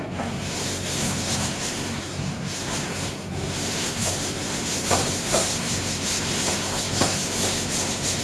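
A chalkboard eraser being wiped across a chalkboard to rub out chalk, in repeated strokes that make a soft scrubbing hiss rising and falling with each stroke.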